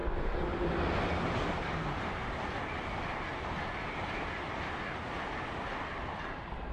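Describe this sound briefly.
LNER Azuma high-speed electric-multiple-unit train passing at speed.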